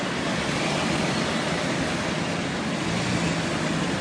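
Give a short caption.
Steady road and traffic noise heard from inside a slowly moving car in city traffic, with no distinct events.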